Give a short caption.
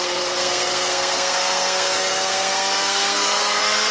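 Race car engine at racing speed, heard onboard.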